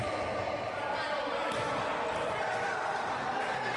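Futsal ball being kicked and bouncing on a hard sports-hall floor, a few sharp strikes about a second or two apart. Players' and spectators' voices echo through the hall.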